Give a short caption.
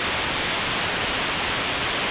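Steady, loud rush of wind over a motorcycle-mounted camera's microphone at motorway speed: an even hiss with no engine note or other sound standing out.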